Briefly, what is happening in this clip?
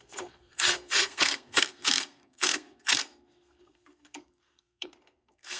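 Cordless impact gun running in five short bursts of rapid hammering, snugging the clutch pressure plate bolts down onto the flywheel.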